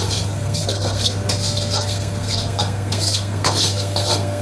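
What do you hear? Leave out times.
Steel ladle scraping and stirring around a wok in repeated irregular strokes, tossing chopped onion, dried red chillies and star anise in hot oil. The oil sizzles under each stroke, over a steady low hum.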